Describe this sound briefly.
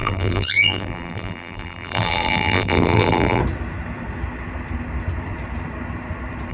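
Old wooden door being opened.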